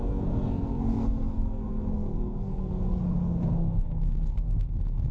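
Fiat Stilo Abarth's five-cylinder engine running under way, its pitch slowly falling, over steady tyre noise on a wet track. Scattered clicks come in the second half.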